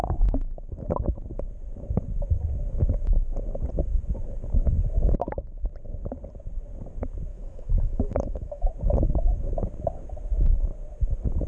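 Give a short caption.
Muffled underwater sound picked up by a submerged action camera in its waterproof housing: dull water movement with many irregular knocks and thumps.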